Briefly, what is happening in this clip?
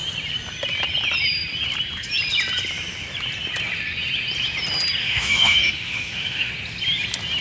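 A dawn chorus of birds chirping and singing steadily, with scattered knocks and rustles from a pop-up hunting blind and tripod being set up.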